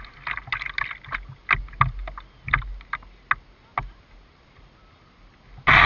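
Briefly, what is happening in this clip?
Radio-controlled speedboat heard from its own deck: a steady rush of water with the motor's tone rising and falling under the throttle.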